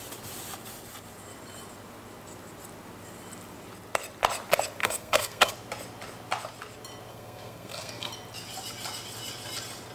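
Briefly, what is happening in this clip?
Crepe batter being stirred in a glass bowl.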